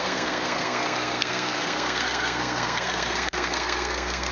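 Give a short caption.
A siren wailing, its pitch rising and falling a few times.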